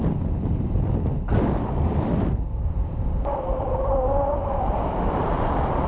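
Wind buffeting the harness-mounted camera's microphone in paraglider flight: a steady low rumble with a brighter gust about one and a half seconds in. A wavering whistle comes in about three and a half seconds in.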